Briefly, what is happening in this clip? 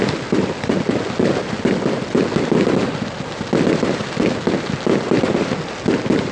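Firework display.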